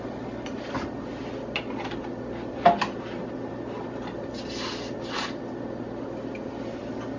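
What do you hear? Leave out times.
Plastic meat-injector syringe being handled and refilled from a bowl of liquid marinade.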